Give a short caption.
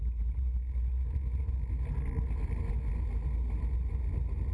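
Wind buffeting the microphone of a camera on a bicycle rolling along a paved mountain road: a loud, steady low rumble with road noise.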